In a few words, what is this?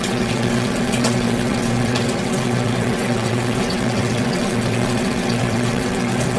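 machine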